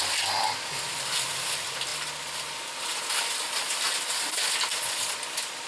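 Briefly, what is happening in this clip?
Crinkling and rustling of packaging and small items being handled, with scattered clicks.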